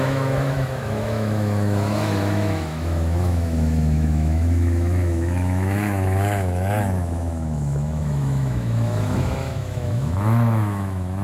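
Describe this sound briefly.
Engine of a tubular-frame Suzuki Jimny Katana off-road buggy revving up and down over and over as it pulls out of a creek and up a muddy slope.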